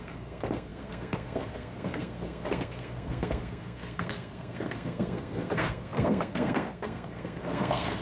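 Scattered footsteps and light knocks of suitcases being handled, with a denser run of knocks about six seconds in, over a steady low hum.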